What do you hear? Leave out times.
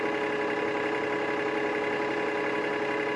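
Massey Ferguson tractor's diesel engine idling steadily, heard from inside the cab.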